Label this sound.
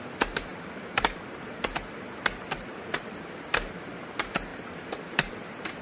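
chopping tool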